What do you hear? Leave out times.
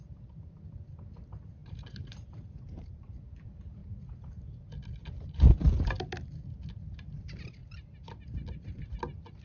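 Black-capped chickadees and a tufted titmouse pecking at a seed cake on a plywood board: faint scattered taps and crunches.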